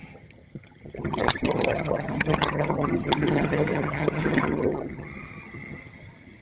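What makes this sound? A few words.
scuba bubbles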